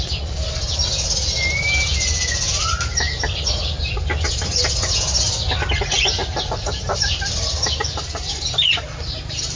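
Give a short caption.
Many small birds chirping and twittering together.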